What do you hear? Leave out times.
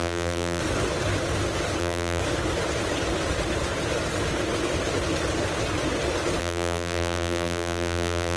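A tubewell's large outlet pipe pours a heavy, steady stream of water into a concrete tank, over an even drone from the pump.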